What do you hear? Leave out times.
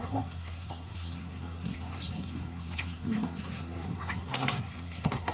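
Kitchen tap running into a stainless steel sink, with light splashing and scattered short splashes as hands rub a whole fish clean under the water.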